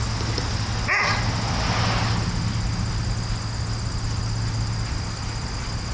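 A Border Collie barks once, a single short bark about a second in, over a steady low hum.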